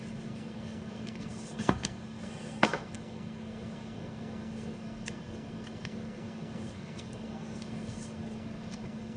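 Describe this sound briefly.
Handling noise from a plastic dishwasher wash motor/circulation pump assembly being turned in the hands.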